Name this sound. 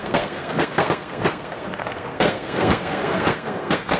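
firework cake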